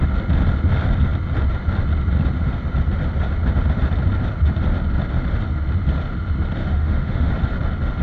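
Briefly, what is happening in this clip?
Honda CRF250 Rally's single-cylinder engine running at road speed under wind rush on the microphone, slowly getting quieter as the motorcycle slows from about 90 to about 60 km/h.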